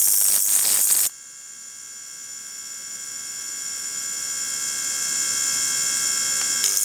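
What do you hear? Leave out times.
Ultrasonic oscillation of a water-filled glass jar driven by a probe from a function generator: a high-pitched whine of many steady tones over a hiss.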